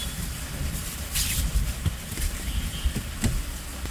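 Rain falling on a car, heard from inside the cabin: scattered taps of drops over a steady low rumble, with one sharper tap about three and a half seconds in.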